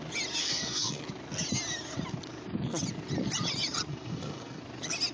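Piglets squeaking and squealing in short bursts, about five times, over low grunts from the pigs as they root and feed in muddy grass.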